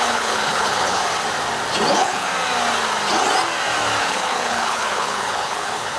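2009 Cadillac XLR-V's supercharged 4.4-litre Northstar V8 running and being revved: two quick blips about two and three and a half seconds in, each falling slowly back toward idle. The sound cuts off abruptly near the end.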